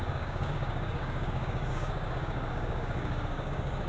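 TVS Apache RR310's single-cylinder engine idling steadily, with a short hiss about one and a half seconds in.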